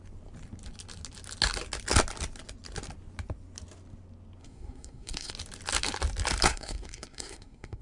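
Foil wrappers of Topps NPB Chrome baseball card packs crinkling and tearing as packs are handled and opened, with chrome cards clicking as they are laid on a stack. The rustling comes in two louder bursts, about two seconds in and again around six to seven seconds.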